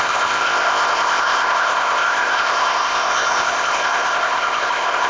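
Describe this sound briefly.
Machine spindle running steadily as a drill bores out a snapped-off, rusted exhaust stud from an aluminum cylinder head: an even, unbroken machining drone with a steady whine.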